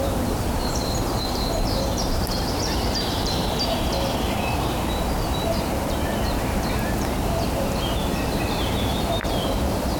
Ambience in the forest at a pool of water created by beaver dams placed on a small stream. Very serene place. Lots of different birds chirping as well as frog croak. Rustle of dry rushes on the pond. (roland r-07)